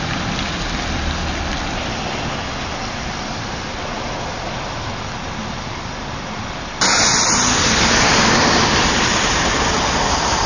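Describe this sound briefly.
Rain and road traffic on a wet street.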